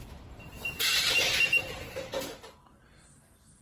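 A rustling, sliding handling noise starts suddenly about a second in and lasts about a second and a half, with a faint thin high tone under it. After that it falls almost silent.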